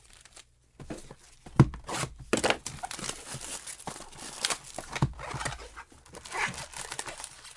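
A cardboard hobby box of foil-wrapped trading-card packs being handled and opened: crinkling and rustling with scattered clicks, and a sharp knock about two seconds in.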